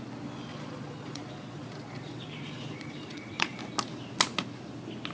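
Plastic screw cap being twisted onto a soda bottle: quiet at first, then a handful of sharp plastic clicks and crackles about three and a half seconds in.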